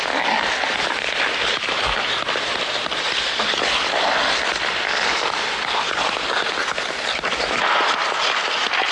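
Hockey skate blades scraping and carving on the ice, with many short clicks and knocks as a puck is kicked between the skates.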